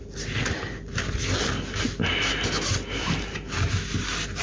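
Hands rubbing and smoothing a printed cotton cross-stitch canvas flat on a table: faint, soft brushing strokes of skin on fabric, several times.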